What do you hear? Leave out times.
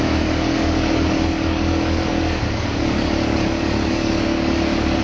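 ATV engine running under way, its pitch rising and falling a little with the throttle.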